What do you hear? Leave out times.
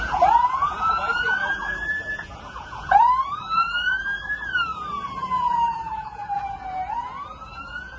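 Emergency vehicle siren wailing.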